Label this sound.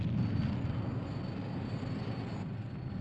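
rumble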